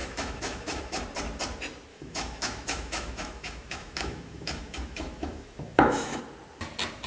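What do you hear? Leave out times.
Chef's knife chopping vegetable strips on a wooden cutting board.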